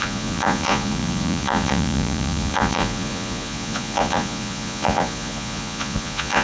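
Tactile push buttons on an XY-CD60 charge/discharge control module clicking as a finger presses them: about six quick double clicks, press and release, roughly a second apart. A faint low steady hum runs underneath.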